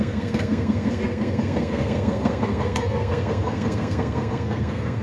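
Dhanbad–Alappuzha Express passenger coach running at speed, heard from the gangway between coaches: a loud, steady rumble of wheels on rail with faint clicks and one sharp click about two and a half seconds in.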